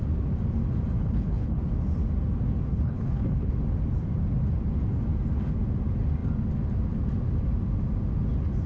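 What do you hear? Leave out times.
Airbus A319 cabin noise heard from a window seat: a steady, even rumble of the engines and rushing air during the low descent on approach.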